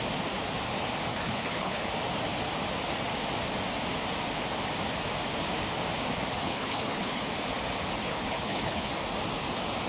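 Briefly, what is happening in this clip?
River rapids rushing: a loud, steady wash of whitewater over rocks that never lets up.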